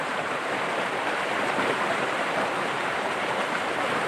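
Steady rushing of flowing water, even throughout with no distinct events.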